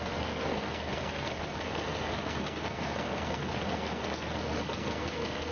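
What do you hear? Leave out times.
Volvo EC210B excavator's diesel engine running steadily, with an even low tone and no change in speed.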